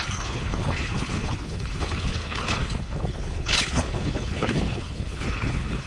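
Mountain bike ridden fast down a dirt trail: wind buffeting the GoPro microphone and tyres rumbling over packed dirt. There are three brief knocks, near the start, about two and a half seconds in and about three and a half seconds in.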